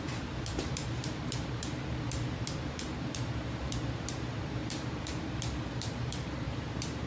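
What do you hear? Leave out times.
Ebru marbling brush loaded with paint, tapped again and again to sprinkle drops onto the size for a stone pattern.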